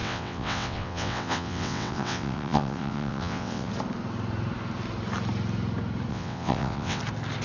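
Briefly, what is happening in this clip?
Tennis ball being stopped and hit with rackets and bouncing on gravel during a slow rally.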